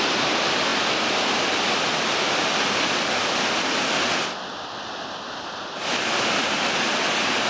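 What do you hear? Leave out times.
Waterfall rushing steadily as white water cascades through a narrow rocky gorge.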